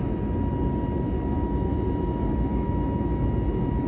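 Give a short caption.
Jet airliner cabin noise: the turbofan engines run with a steady, dense rumble and a constant high whine over it, with no change in power.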